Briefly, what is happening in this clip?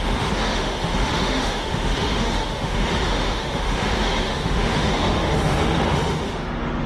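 Locomotive-hauled trains passing at speed one after another, the sound changing abruptly between passes: a loud rush of engine and wheels with an even clatter over the rail joints.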